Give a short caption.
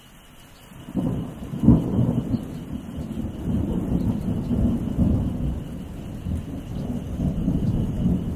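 Thunder.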